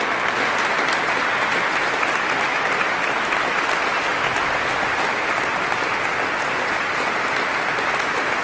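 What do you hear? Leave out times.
Audience applauding.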